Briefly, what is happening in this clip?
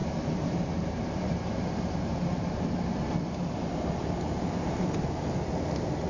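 Cessna 208 Caravan's single PT6A turboprop engine and propeller droning steadily, heard inside the cabin during landing and rollout.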